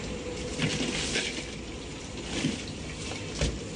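Crushed ice crunching and clinking as a hand digs through whole fish packed in ice in a chest freezer, with a few sharp knocks over a steady low hum.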